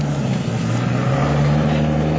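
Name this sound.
car engine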